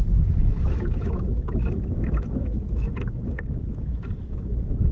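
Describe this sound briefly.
Wind rumbling on the microphone and water rushing and splashing against the hull of an outrigger boat moving through choppy sea.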